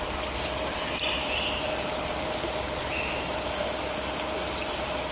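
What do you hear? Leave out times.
A dog barking in several short runs of barks, over a steady hum.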